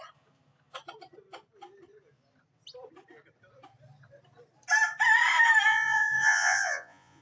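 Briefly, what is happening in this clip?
Poultry calling.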